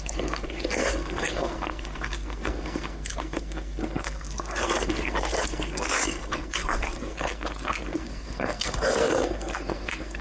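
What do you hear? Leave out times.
Close-miked chewing of boiled dumplings: wet mouth clicks throughout, with several louder spells of chewing.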